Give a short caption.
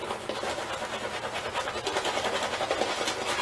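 Shaving brush scrubbing a thick shaving-soap lather onto beard stubble.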